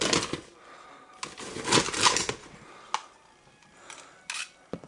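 Plastic shark-head grabber toy snapping its jaws and rummaging through popcorn in a paper box: two rustling, clattering bursts, then a few separate sharp plastic clicks.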